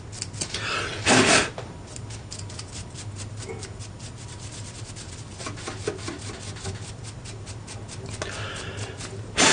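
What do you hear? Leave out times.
Rapid, repeated scrubbing and scraping strokes as old grime is cleaned off a vintage record changer's idler wheel and motor parts. A few louder short rushes of noise break in.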